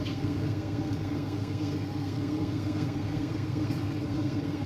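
Kitchen range hood extractor fan running with a steady motor hum over a wok on a gas burner. The sound cuts out abruptly near the end.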